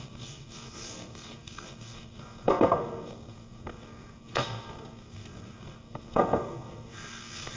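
Wooden rolling pin rolling out whole-wheat pizza dough on a worktop: a faint rubbing with five sharp wooden knocks of the pin on the counter, a pair, then a single one, then another pair. A brief rubbing hiss comes near the end.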